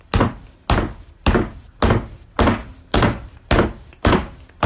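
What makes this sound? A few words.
rolling pin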